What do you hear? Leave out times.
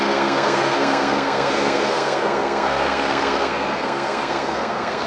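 Saab 340 taxiing on its two General Electric CT7 turboprops.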